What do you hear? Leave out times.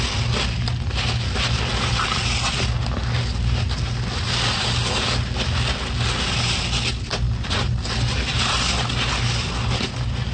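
A wet sponge squeezed and worked in a thick foam of Comet cleanser powder and liquid, giving a steady wet crackling and squishing of bursting bubbles.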